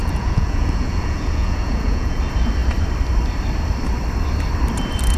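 Conventional fishing reel being cranked to bring in a hooked catfish, under a steady low rumble and hiss.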